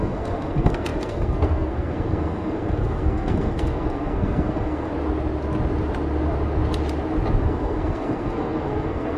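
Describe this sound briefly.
Rushing wind noise on the microphone and tyres rolling on asphalt as a mountain bike rides in a group of cyclists, with a steady low hum underneath.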